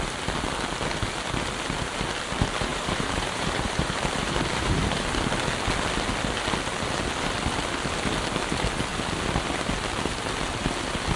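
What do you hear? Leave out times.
Steady monsoon rain falling on broad leaves and foliage: a dense, even hiss full of small drop taps.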